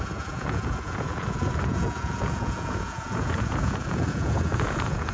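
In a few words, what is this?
electric motorbike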